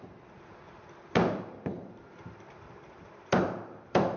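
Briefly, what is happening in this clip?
Butcher's meat cleaver chopping goat meat and bone on a wooden chopping block.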